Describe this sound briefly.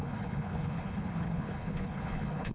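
Steady low hum of the basement's gas-fired heating furnace running.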